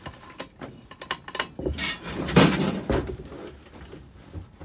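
Metallic clicks, knocks and a louder scrape about one and a half seconds in, from a hand tool working on the disc and flange of a Bosch GWS 20-230 angle grinder as its diamond disc is being loosened, which is on tight.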